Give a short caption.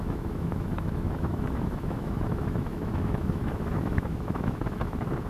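Speedboat under way: a steady rush of engine and water, with wind buffeting the microphone.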